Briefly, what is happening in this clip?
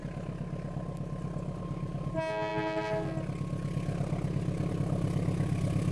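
Diesel locomotive hauling a passenger train, its engine drone growing louder as it approaches.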